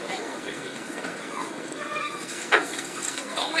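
Steady running noise inside a moving passenger rail car, with faint voices in the background and one sharp knock a little past the middle.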